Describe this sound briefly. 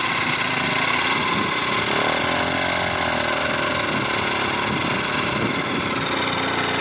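Honda Transalp motorcycle's V-twin engine running on the spot to drive a tow winch pulling a hang glider aloft.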